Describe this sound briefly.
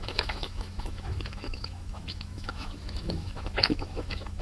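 Close-miked eating sounds of soft mango-cream layer cake: wet mouth smacks and chewing, with a few short clicks of a spoon, over a low steady hum.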